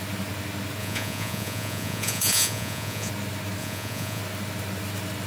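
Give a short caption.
Kitchen sounds: a steady low mechanical hum with scattered clinks and clatters of dishes and utensils.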